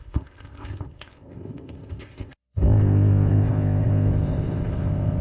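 A boat engine running loud and steady at a constant pitch, cutting in abruptly a little before halfway through. Before it, scattered knocks and handling noises.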